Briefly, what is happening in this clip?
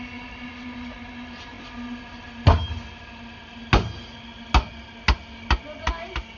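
A ball landing hard and bouncing to rest.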